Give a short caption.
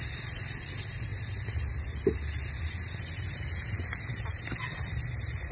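A rooster crowing in the background over a steady high hiss, with a few short light knocks.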